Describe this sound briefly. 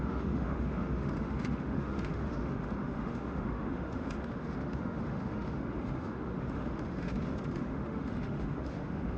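A car driving, its engine and tyre noise heard from inside the cabin.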